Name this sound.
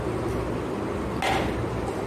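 spoon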